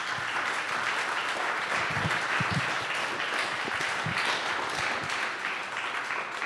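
Audience applauding: steady clapping from many hands that fades out over the last second or so.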